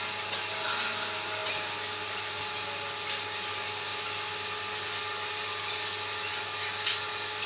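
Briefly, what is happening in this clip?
Metal laser melting machine running.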